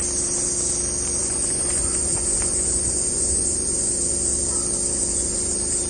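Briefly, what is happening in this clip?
A steady, high chorus of cicadas.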